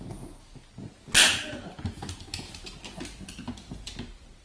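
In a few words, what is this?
dog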